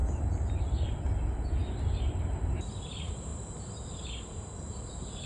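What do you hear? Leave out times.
Field ambience dominated by insects.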